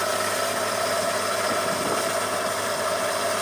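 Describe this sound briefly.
Bizon combine harvester's diesel engine and threshing machinery running steadily while harvesting oats, a constant mechanical hum that grows slightly fainter as the machine moves away.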